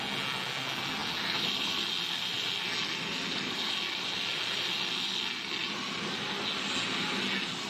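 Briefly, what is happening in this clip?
Tyre strip cutter running while a tyre ring is fed through its cutting disc, slicing it into a continuous rubber strip: a loud, steady machine noise with no pauses.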